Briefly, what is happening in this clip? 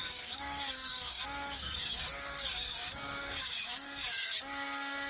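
Small cordless angle grinder switched on and off in short bursts against a plastic car grille, its motor whine rising at each start and dropping away at each release, with a hiss from the disc working the plastic.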